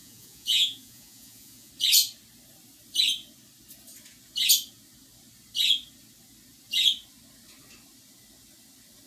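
A bird chirping: seven short, high chirps, about a second apart, which stop shortly before the end.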